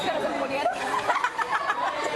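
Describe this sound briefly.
Several girls' voices chattering over one another, no single voice clear.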